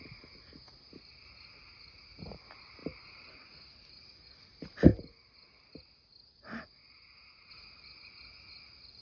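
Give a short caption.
Night chorus.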